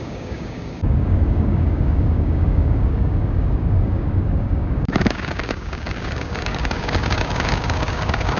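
At first a train rolling away along the track, then, about half a second in, a sudden switch to the heavy low rumble of wind buffeting and road noise in a moving car. A few seconds later it changes to a hiss of wind with crackling on the microphone, filmed through the car's side window as a passenger train runs alongside.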